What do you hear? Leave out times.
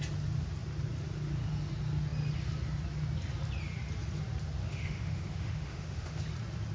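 Outdoor background: a steady low rumble.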